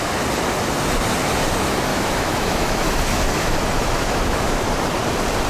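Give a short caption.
Ocean surf.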